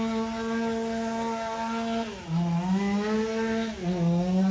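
Chainsaw running at high revs during tree cutting. Its engine note holds steady and dips in pitch twice, about halfway through and again near the end, before climbing back.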